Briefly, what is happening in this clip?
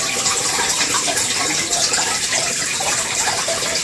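Aquarium water splashing and trickling steadily at the surface, with many small drips and splashes.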